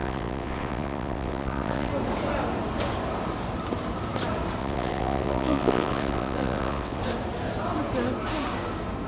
Sainsbury's, Southampton, UK - 021 In the biscuit isle
21 January, ~20:00